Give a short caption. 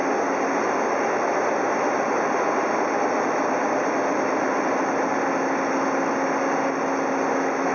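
Loud, steady machinery noise of running engines and pumps in a large ro-pax ferry's engine room: an even din with a few steady hums beneath it.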